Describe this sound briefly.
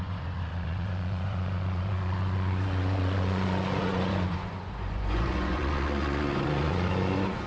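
Mercedes-Benz Unimog diesel engine heard through its new twin vertical exhaust stacks while the truck drives and accelerates. The engine note climbs.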